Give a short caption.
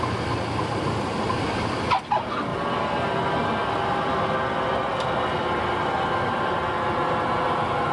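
Single-engine light aircraft heard from inside its cabin during approach and landing: a steady engine-and-airflow noise with a low hum.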